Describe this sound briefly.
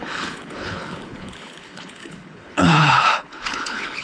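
Heavy spinning reel working under load during a bluefin tuna fight: mechanical reel sounds.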